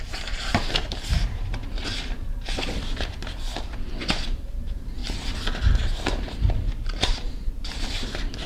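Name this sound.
paper pages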